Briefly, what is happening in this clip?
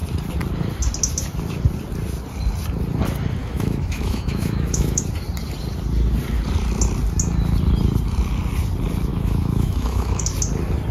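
Domestic cat purring steadily, right up close, while it is scratched on the head.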